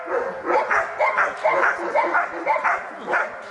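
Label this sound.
dog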